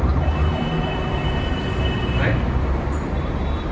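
Steady low background rumble of the lecture hall, with a faint high steady tone held for about two seconds from half a second in, and a single spoken word near the middle.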